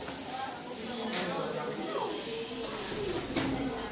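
Schoolchildren's voices chattering and overlapping, with no clear words, and a few light knocks now and then.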